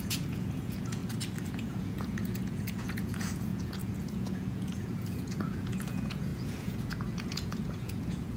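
Shih Tzu chewing rice and sardines off a plate, with many small scattered clicks and ticks from its mouth and teeth, over a steady low hum.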